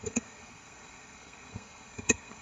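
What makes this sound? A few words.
mouse click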